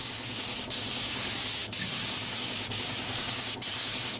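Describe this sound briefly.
Compressed-air siphon-feed spray gun spraying paint: a loud, steady hiss of air and atomised paint in long passes, with several short breaks where the trigger is let go.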